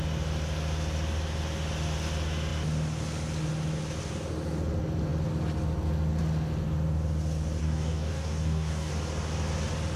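Outrigger boat's (bangka's) inboard engine running steadily while the boat is under way, a constant low drone with a hiss over it.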